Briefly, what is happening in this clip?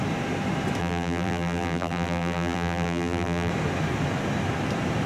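Steady rushing air and hum of an airliner cockpit's air conditioning while the aircraft is parked.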